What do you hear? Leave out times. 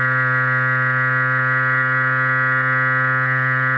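RC flying wing's motor and propeller, heard from the onboard camera, giving a steady pitched whine.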